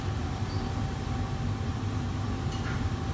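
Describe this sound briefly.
Steady roar of a commercial kitchen's gas range burners and extraction hood running.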